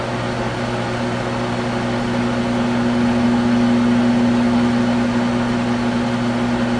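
Microwave oven running: a steady electrical hum.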